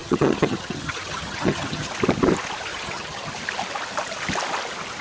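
Wind noise on the microphone, with a few short thumps in the first half.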